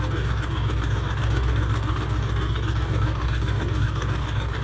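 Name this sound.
diesel engine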